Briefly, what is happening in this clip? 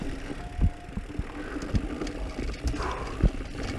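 Diamondback Mission 1 mountain bike descending a dirt trail at speed: a steady rattle of the frame, chain and suspension with frequent knocks as the tyres hit roots and bumps, over a low rumble of wind on the microphone.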